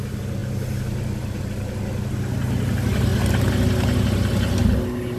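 BMW N52 inline-six idling cold, with a top-end tick that sounds like a rod knock but comes from the top of the engine: the owner takes it for the well-known hydraulic lifter tick, which goes away once the engine is warmed up.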